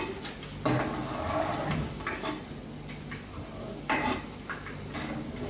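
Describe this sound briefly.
Metal slotted spoon clinking and scraping against a kadhai and a steel plate as fried boondi is lifted out of hot ghee and tipped onto the plate, in irregular taps, over a faint sizzle of frying ghee.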